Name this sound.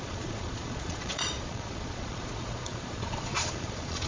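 toast bite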